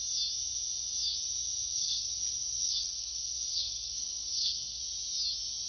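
Cicadas buzzing loudly in a high, steady chorus that swells and dips in a regular pulse a little more than once a second.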